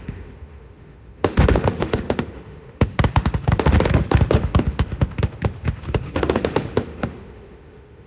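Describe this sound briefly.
Fireworks display in its final program.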